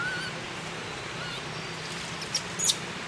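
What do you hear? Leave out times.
Outdoor forest ambience.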